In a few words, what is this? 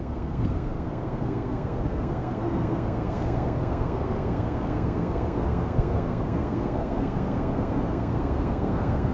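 background noise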